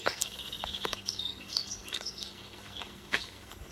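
Small songbirds singing: short high chirps and whistled notes, with a rapid trill about half a second in. A few soft clicks, the loudest near the end.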